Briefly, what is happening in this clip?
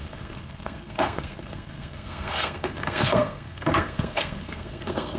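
Small cardboard box and its plastic packaging handled and opened by hand: scattered clicks and short rustles.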